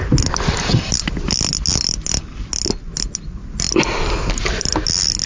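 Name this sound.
fishing reel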